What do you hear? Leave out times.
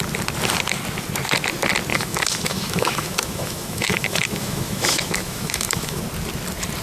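A spoon stirring oatmeal inside a paper instant-oatmeal pouch: the pouch crinkles and crackles, with irregular sharp scrapes and clicks.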